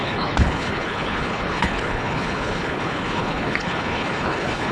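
Hatchet chopping a small log into kindling: three sharp wooden knocks, about half a second in, near two seconds and near four seconds.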